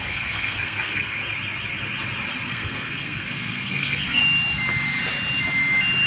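Car alarm going off: a fast warbling tone for about four seconds, then switching to alternating high and low beeps.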